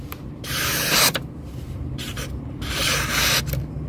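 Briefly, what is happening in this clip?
Handling noise.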